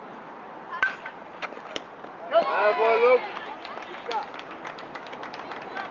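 A pitched baseball meets the plate with one sharp smack about half a second in, followed by a lighter knock a second later. Then comes a loud shout of about a second from a player or onlooker, over steady outdoor field noise.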